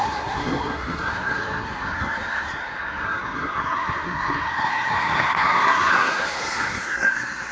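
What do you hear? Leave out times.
Fire engine siren wailing as the engine runs to an emergency call: each cycle a quick rise in pitch.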